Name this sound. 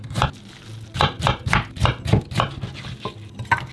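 knife chopping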